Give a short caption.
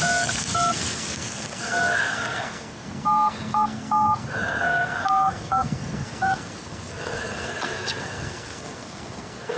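Phone keypad dialing tones, about ten key beeps in quick, uneven succession.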